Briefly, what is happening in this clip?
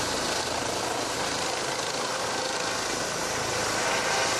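Eurocopter EC135 air ambulance helicopter.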